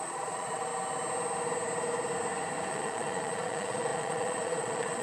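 MN-80 lathe running steadily with a high whine and a hum of several tones, its chuck spinning a hex bar while a centre drill in the tailstock centres the bar's end.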